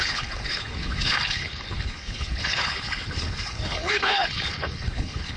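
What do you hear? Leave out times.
Wind rumbling steadily on the microphone of a small inflatable boat on a choppy sea, with water slapping and splashing against the hull. A few short vocal sounds break in now and then.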